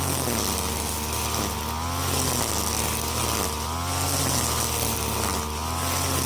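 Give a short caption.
STIHL FR3001 backpack brushcutter's two-stroke engine running at high revs while its nylon trimmer line cuts grass.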